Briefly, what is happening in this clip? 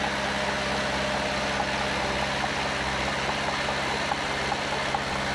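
Diesel engine of heavy earthmoving machinery running steadily.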